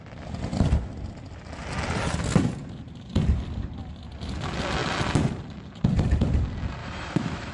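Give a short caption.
Fireworks display: aerial shells bursting in repeated deep booms, about a dozen spread unevenly.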